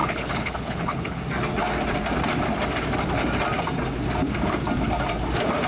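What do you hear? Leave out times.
Heavy diesel construction machinery running steadily, with frequent knocks and clatter over a constant low engine drone.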